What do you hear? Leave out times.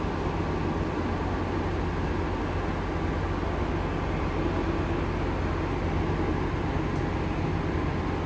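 Diesel railcar's engine idling while the train stands at the platform, a steady low hum heard from inside the car.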